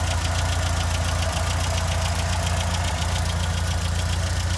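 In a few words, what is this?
car engine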